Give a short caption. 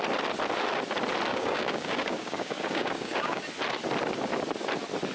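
Storm wind buffeting the microphone over rough sea surf breaking on the shore: a loud, continuous rushing roar.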